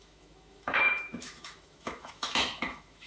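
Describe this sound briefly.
A metal spoon clinking against a ceramic mug while stirring nuts into mug-cake batter.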